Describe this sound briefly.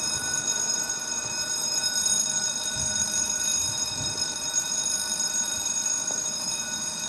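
Belgian level crossing warning bell ringing continuously, switched on abruptly: the crossing has been triggered by an approaching train.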